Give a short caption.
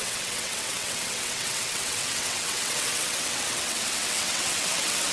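Steady rushing of Düden Waterfall, heard from inside the cave behind the falls, slowly growing louder.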